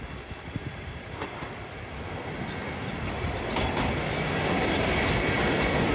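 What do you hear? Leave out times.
Diesel railcar approaching and passing close by.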